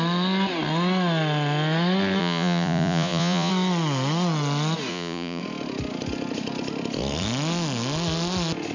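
Two-stroke chainsaw revved up and down in quick throttle blips, its pitch rising and falling again and again. About halfway through it drops away, then is revved in blips once more and cuts off abruptly near the end.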